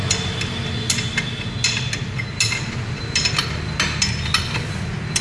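Steel ring spanner clinking on the bolt heads as the bolts of a tractor's front bumper mounting plate are worked tight: sharp, irregular metallic clicks, roughly two a second, over a steady low hum.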